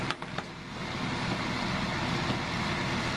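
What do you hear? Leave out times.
Patton HF-50 electric fan heater's fan running steadily.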